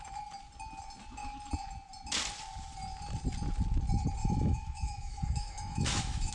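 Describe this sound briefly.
A bell on one of the grazing sheep rings steadily.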